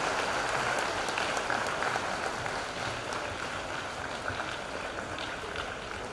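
An audience applauding with sustained clapping that is strongest at the start and eases off gradually.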